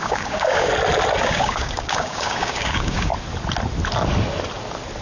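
Water splashing as a wire-mesh keepnet holding caught fish is dipped back into the river, for about a second and a half, followed by a few light knocks and clicks.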